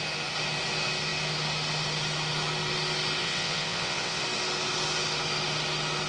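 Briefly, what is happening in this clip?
Airbus A320-232's IAE V2500 turbofan engines running steadily at taxi power as the airliner rolls in toward the gate, a continuous whine and rush with no change in level.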